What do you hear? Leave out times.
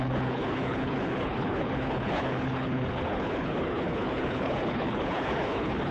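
The Bixler 3 RC plane's electric motor and propeller running steadily, heard from the onboard camera with heavy rushing airflow noise. A thin motor whine holds steady.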